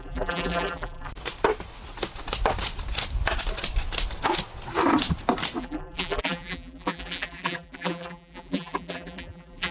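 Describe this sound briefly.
Green bamboo being worked with machetes: irregular hollow knocks and cracks as culms are split and stripped into slats, some strokes ringing briefly.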